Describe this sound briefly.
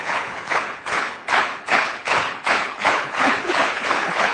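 Studio audience applauding.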